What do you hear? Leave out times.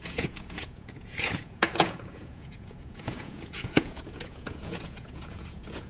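Cardboard box being opened by hand: scattered clicks, taps and scrapes as a folding knife works at the box and the cardboard is handled on a wooden bench.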